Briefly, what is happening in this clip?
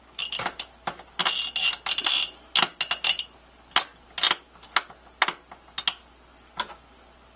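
Screwdriver tightening the spring-loaded heatsink screws over the CPU of a Dell T320 server.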